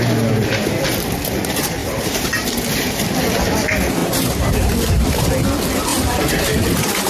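Pigeons cooing low and repeatedly over the murmur of a crowd talking.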